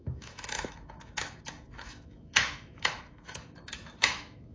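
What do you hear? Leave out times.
Handheld embossing label maker being worked by hand: irregular plastic clicks and snaps from its letter dial and squeeze handle, some in quick runs.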